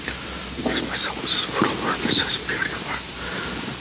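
A priest whispering a quiet prayer under his breath while purifying the chalice at the altar, with a few small knocks and rustles from handling the vessels and cloth.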